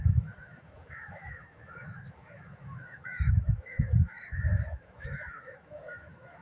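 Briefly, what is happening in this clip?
A flock of birds calling over and over, a dense chatter of harsh caw-like calls.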